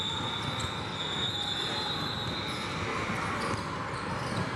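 Basketball being dribbled on a hardwood gym floor during a game, with spectators' chatter echoing through the large hall.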